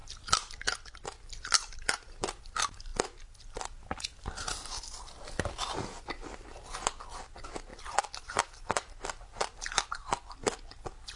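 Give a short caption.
Teeth biting into and chewing frozen passion fruit ice, a dense run of sharp crunches and crackles as the ice breaks.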